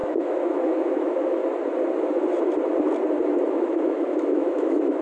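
Steady road and engine noise heard inside a moving car's cabin, with a single sharp click under half a second in.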